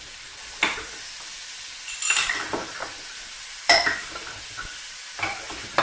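Pork ribs in a sauce sizzling as they fry in a wok, with a wooden spatula knocking and scraping against the pan about six times.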